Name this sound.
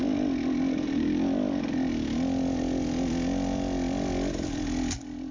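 dirt bike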